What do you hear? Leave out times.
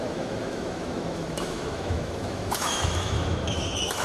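Badminton doubles rally on a wooden indoor court: sharp racket hits on the shuttlecock.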